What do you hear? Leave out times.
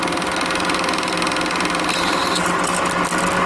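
Super 8 film projector running with a steady mechanical whir.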